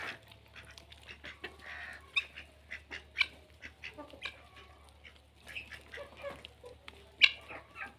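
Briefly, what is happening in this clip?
Free-range hens clucking and calling while feeding on chopped greens.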